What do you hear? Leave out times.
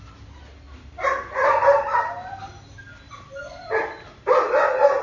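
Doberman barking in several runs of quick barks.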